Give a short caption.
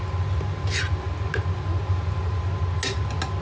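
A metal spatula dabbing frosting onto a cardboard cake board.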